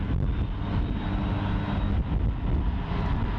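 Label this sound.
jet engine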